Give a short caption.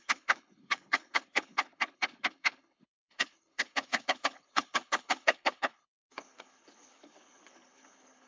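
Steady chirring of insects, likely crickets.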